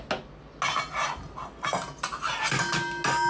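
Metal spoon clinking and scraping against the tahini jar and the blender jug while tahini is spooned into the jug: a run of sharp clinks, then scraping. A steady ringing tone comes in near the end.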